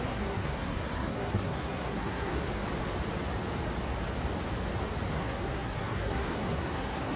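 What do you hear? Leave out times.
Wind rush and engine noise through the open paratroop door of a military transport aircraft in flight: a loud, even rushing.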